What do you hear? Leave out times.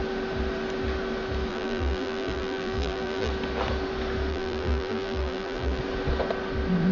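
TIG welder running a fusion weld on a steel tube joint: a steady electrical hum over a fast pulsing low buzz.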